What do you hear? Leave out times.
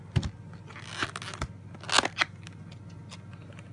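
Plastic Walt Disney VHS clamshell case being handled and opened.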